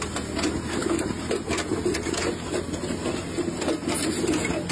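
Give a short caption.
Radish harvesting and bunching machine running in the field: steady mechanical clatter of its belt conveyors and drive, with scattered sharp clicks and knocks.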